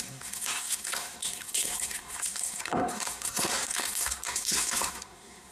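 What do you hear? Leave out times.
Plastic wrapping and cardboard packaging crinkling and rustling, with many sharp clicks of small plastic parts being handled, as an electric toothbrush charger is unpacked.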